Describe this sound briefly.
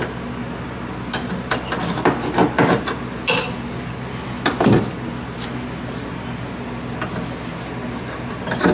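Irregular metallic clinks and knocks as loosened bolts and a hand tool are worked out of a boat engine's metal mount bracket, some strikes ringing briefly. A steady low hum runs underneath.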